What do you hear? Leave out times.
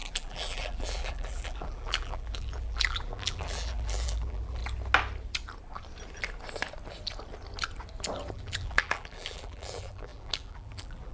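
Close-miked eating of snails in curry: sucking the meat out of the shells and wet chewing.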